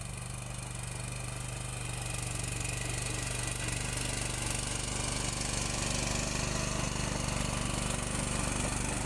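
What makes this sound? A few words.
tractor engine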